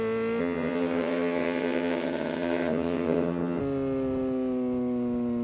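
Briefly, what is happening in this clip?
2005 Yamaha R1 inline-four sportbike engine at speed on track, heard from on board with wind rushing over the microphone.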